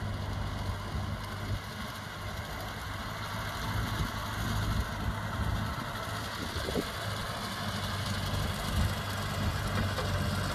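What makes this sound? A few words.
tractor engine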